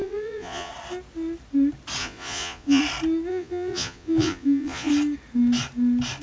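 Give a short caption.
A young woman humming a wordless tune to herself. The pitch steps from note to note in short held tones, with a few short hissy noises between phrases.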